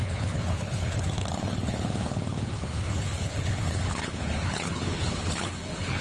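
Several Harley-Davidson V-twin motorcycles idling and rumbling at low speed as riders maneuver them, with a few short sharp sounds between about four and six seconds in.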